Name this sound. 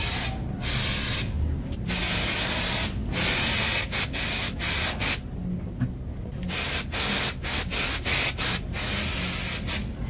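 spray can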